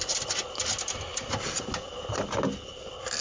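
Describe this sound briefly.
A nut being threaded by hand onto a bolt through a Jeep's sheet-metal floor pan, giving irregular small metallic clicks and scrapes.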